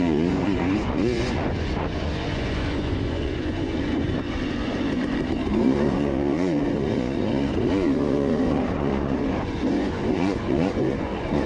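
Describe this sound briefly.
Off-road motorcycle engine working along a trail, its pitch rising and falling again and again as the throttle is opened and closed, with brief scattered crackles over it.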